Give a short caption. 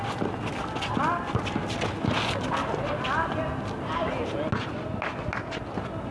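Outdoor pickup basketball game: players' voices calling out across the court, with the ball repeatedly bouncing on the pavement and footsteps of running players.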